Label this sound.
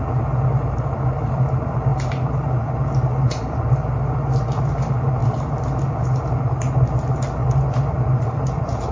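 boiling water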